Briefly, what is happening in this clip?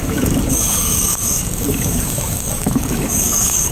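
Scuba diver breathing through a regulator.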